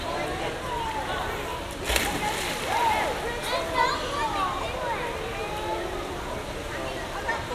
Soundscapes > Urban
Kids playing in a pool at a beachside condo in Southern Alabama. Summer, midday. Splashing